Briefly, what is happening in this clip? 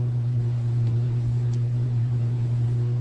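A steady low hum, with a few faint, light ticks.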